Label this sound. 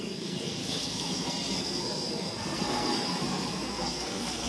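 vehicle engine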